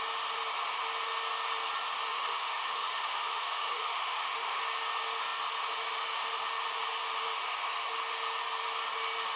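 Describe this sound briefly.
Router spindle on an old Sidewinder CNC machine running steadily while an engraving bit cuts lettering into a board, giving a constant whine over cutting hiss.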